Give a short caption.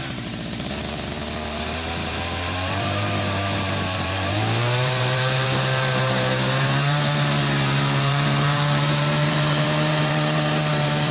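Two-stroke chainsaw: it comes in with a few sharp pops and idles.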